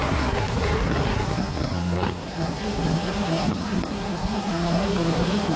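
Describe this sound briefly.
DJI Phantom 2 quadcopter's motors and propellers humming in flight, with wind noise on the microphone.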